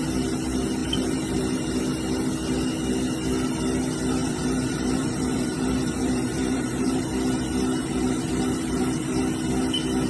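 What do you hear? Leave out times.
Haas VF-0E spindle motor, driven by its 20 hp vector drive, running unloaded with a steady hum that pulses rhythmically. This is the rough spindle noise that sounds like bad bearings, and it comes with the spindle RPM bouncing and a high spindle load while cutting air.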